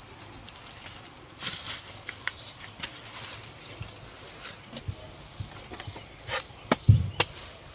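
Insect chirping in fast, even pulsed trills, three short runs in the first half. Near the end come a few sharp knocks and dull thumps, the loudest sounds here.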